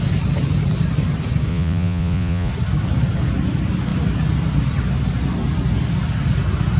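Steady high-pitched drone of insects, unchanging throughout, over a low steady rumble.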